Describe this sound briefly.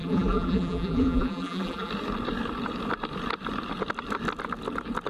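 Mountain bike riding over a dirt forest trail, heard from a camera mounted on the bike: a continuous rolling rumble of the tyres with rattling knocks over bumps.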